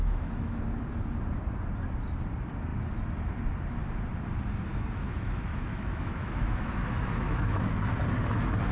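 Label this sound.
traffic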